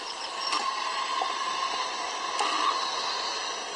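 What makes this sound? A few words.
RC airplane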